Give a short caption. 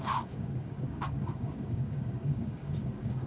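Steady low hum of a kitchen appliance.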